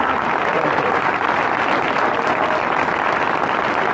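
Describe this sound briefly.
A large crowd applauding steadily, dense clapping that keeps up without a break.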